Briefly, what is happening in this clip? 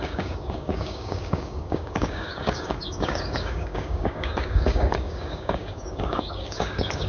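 Footsteps on stone steps and cobblestones, a run of short scuffs and taps at a walking pace.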